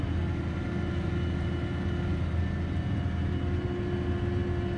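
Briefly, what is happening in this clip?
Farm tractor's diesel engine running steadily under plowing load, heard from inside the cab as a constant drone.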